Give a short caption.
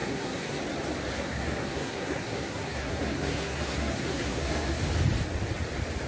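Steady rush of shallow river water flowing over a concrete slab, with some wind on the microphone.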